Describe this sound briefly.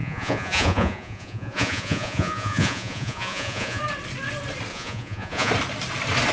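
A plastic bag crinkling and rustling as frozen chicken wings are handled.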